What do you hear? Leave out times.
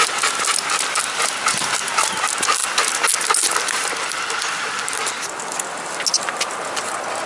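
Golden retrievers' paws and claws tapping quickly and irregularly on asphalt as they walk on lead.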